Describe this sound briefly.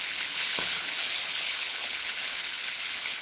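Chicken pieces sizzling steadily in hot oil in a metal wok as they brown, with a few light clinks of a metal slotted spoon against the pan.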